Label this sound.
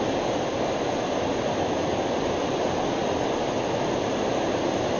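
rain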